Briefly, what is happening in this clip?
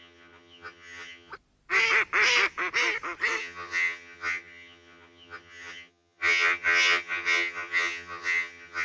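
Recorded animal cries: three bursts of rapid pulsed calls.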